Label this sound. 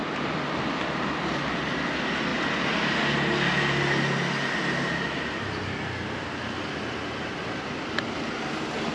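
train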